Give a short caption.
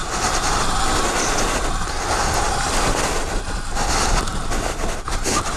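Sur Ron X electric dirt bike ridden over a rough dirt trail, picked up by a microphone sitting loose inside the rider's helmet: heavy rumble and buffeting with frequent knocks and rubbing of the mic, over a steady high whine from the bike.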